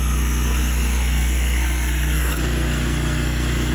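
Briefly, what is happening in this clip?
Steady low motor hum with an even drone.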